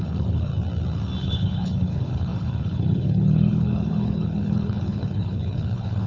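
Steady low rumble of car and motorbike engines crawling in a dense traffic jam.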